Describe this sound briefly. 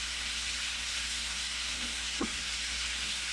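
Diced porcini mushrooms sizzling steadily in olive oil in a frying pan, with a few light knocks.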